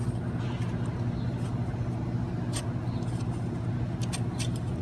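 Light sharp clicks as the variable-geometry turbo's unison ring is turned by hand and its vanes shift: one about halfway through, then a quick cluster near the end. A steady low hum runs beneath.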